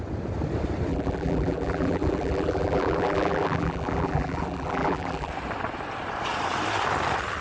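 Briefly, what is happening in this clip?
Wind buffeting a phone's microphone held out of a moving car's window, over the car's road and engine noise, surging loudly several times.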